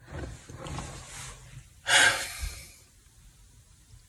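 A man's faint breathing, ending about two seconds in with one louder, breathy exhale lasting about half a second.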